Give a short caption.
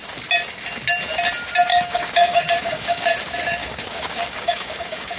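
Bells on a flock of sheep clanking irregularly as the animals walk, over a constant crunching of many hooves on gravel.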